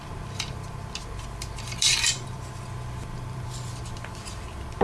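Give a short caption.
Plastic PC case fan being handled while rubber anti-vibration mounts are pushed onto its corners.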